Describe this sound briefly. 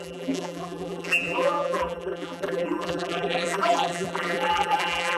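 Echoing sports-hall sound.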